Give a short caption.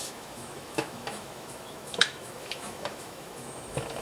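Printmaking tools handled on a wooden tabletop: scattered light taps and knocks.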